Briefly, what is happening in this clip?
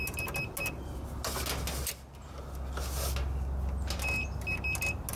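Frigidaire dryer's 110-volt drive motor running with a steady low hum on test power, lid switch bypassed: the motor is okay.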